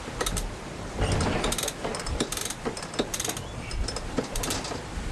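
Sailboat cockpit winch cranked by hand with a winch handle, its pawls ratcheting in uneven runs of sharp clicks as a line is hauled in on the drum.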